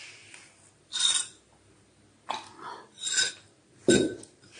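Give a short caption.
Handling of a printed paper magazine as a finger is wetted at the lips and a page is turned.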